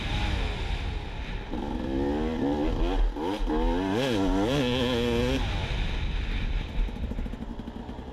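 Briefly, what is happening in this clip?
Husqvarna TE 300 two-stroke enduro motorcycle ridden hard, heard from the rider's helmet, its engine revving up and dropping back again and again through the turns. Clattering knocks from the bike over the rough dirt track run through it.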